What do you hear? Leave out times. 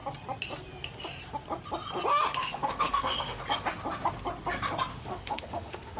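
Chickens clucking in repeated bursts of rapid notes, with a couple of louder calls among them.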